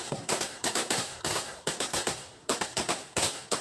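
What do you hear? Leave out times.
A 500-round firecracker string going off.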